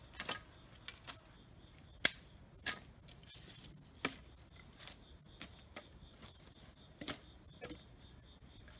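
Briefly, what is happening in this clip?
Steady high-pitched chorus of crickets.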